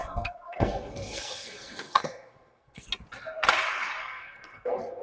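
Inline roller hockey play: sharp clacks of sticks hitting the puck, with a loud hit near the middle that rings on through the hall, and brief shouts from players.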